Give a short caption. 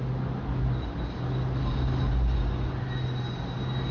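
Steady drone of a heavy diesel engine on demolition machinery, with a few low rumbles and knocks along the way.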